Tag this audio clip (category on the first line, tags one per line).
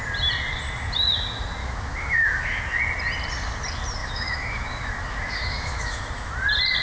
Soundscapes > Nature
raspberry-pi
natural-soundscape
alice-holt-forest
nature
soundscape
phenological-recording
meadow
field-recording